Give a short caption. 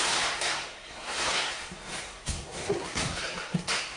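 Crumpled kraft packing paper rustling and crackling as it is pulled out of a cardboard shipping box, with cardboard flaps and boxes being handled.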